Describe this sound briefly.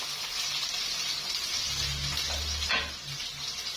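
Potato chips deep-frying in a wok of oil and sausages frying in a pan, a steady sizzle with the odd small clink of a utensil.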